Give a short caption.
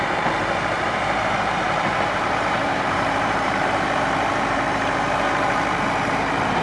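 Backhoe loader's diesel engine running steadily.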